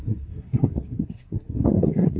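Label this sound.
knocks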